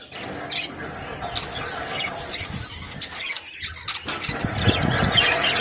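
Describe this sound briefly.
Budgerigars chirping, with many short high chirps scattered through.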